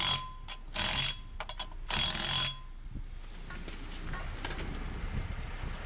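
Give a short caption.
Cordless impact tool run in five short bursts, spinning the rear wheel's lug nuts back on, over the low steady running of the car's idling engine.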